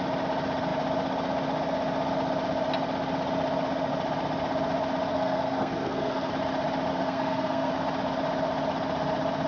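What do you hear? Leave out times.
A 1974 John Deere 6600 combine's engine idling, a steady, even hum.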